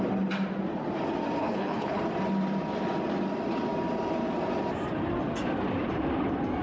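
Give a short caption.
Bolliger & Mabillard inverted coaster train running on its steel track, mixed with the chatter of people.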